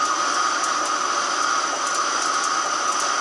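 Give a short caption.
Microcut BNC-6500 heavy-duty flat-bed lathe running with a large steel workpiece spinning in its chuck: a steady machine noise with a thin high whine over it.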